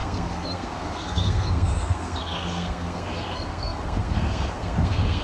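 Small songbirds singing: short harsh notes repeated about once a second, with thin high chirps between them, over a low rumble.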